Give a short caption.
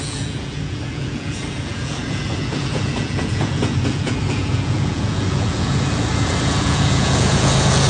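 Freight train rolling past close by, its steel wheels clicking and rumbling over the rails.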